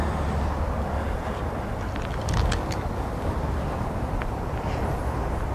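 Steady low outdoor rumble of background noise, with a few faint clicks about two and a half seconds in.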